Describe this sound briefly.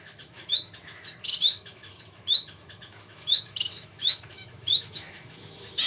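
Small caged finches calling.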